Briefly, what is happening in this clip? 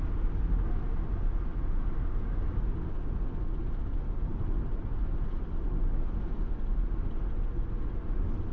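Steady road noise of a car driving on a highway, heard from inside the cabin: a constant low rumble of tyres and engine with no breaks.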